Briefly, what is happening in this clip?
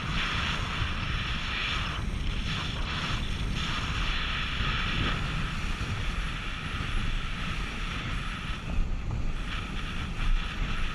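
Small speedboat running fast over open sea: wind buffeting the microphone over the rush and slap of water on the hull and the low drone of the engine.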